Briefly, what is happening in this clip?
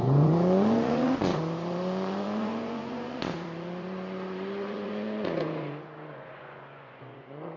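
Audi RS3 8V's turbocharged 2.5-litre five-cylinder through a 3.5-inch straight-pipe exhaust, revved hard in a series of quick blips while standing, settling briefly to idle.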